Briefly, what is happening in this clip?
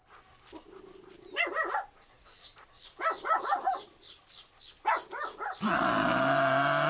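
A run of animal sounds.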